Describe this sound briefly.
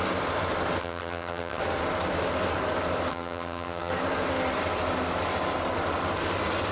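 Volvo EC480D L crawler excavator's diesel engine and hydraulics running steadily under load through a dig, swing and dump cycle, with a held hum whose pitch comes and goes as the hydraulics work.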